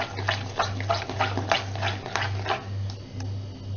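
A hand mixing a thick flour-and-curd batter in a glass bowl: quick wet squelching strokes, about three a second, that stop about three seconds in. A low pulsing hum runs underneath.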